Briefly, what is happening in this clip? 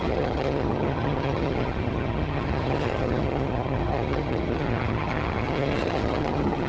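Freight train of covered hopper cars passing close by at speed: a steady, loud rumble of steel wheels on rail, with a regular clacking.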